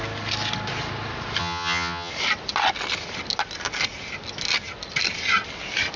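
Square steel trowel scraping and smoothing sandy clay plaster over a cob wall, a string of irregular rasping strokes.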